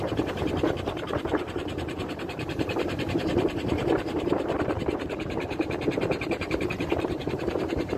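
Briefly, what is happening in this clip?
A fishing boat's motor drones steadily, with irregular knocks and water splashing beside the hull.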